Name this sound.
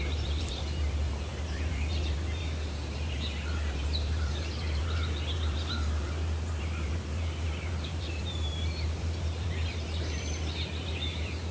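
birds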